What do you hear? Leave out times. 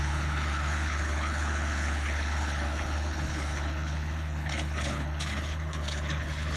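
Skid steer loader's engine running steadily while it works a rock rake bucket, with rocks knocking and clattering against the steel tines.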